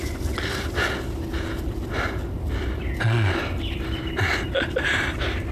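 Heavy panting breaths after running, with a short low grunt about two and a half seconds in and a sharp knock a second later.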